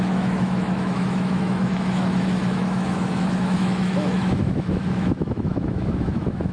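Tour boat's engine droning with a steady low hum, and wind rumbling on the microphone. About five and a half seconds in, the hum drops out and the wind rumble is left.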